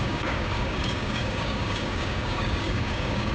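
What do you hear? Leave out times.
Drum coffee roaster running.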